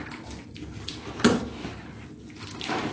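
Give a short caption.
Hands kneading soft bazlama bread dough in a plastic bowl: faint squishing and pressing.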